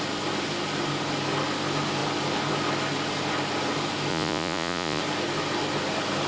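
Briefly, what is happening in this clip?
Washing machine running, with water rushing and a steady motor hum.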